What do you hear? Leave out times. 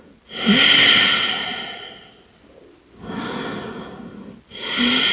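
A woman breathing slowly in and out through the nose in a yoga pose, audible as about four soft breaths.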